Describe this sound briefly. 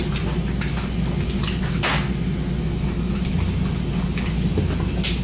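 A dog chewing meat, making irregular short clicks and smacks.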